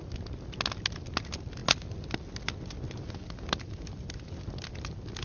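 Fire crackling: irregular sharp pops and crackles over a steady low rush of burning, with the loudest pops about two seconds in and near the end.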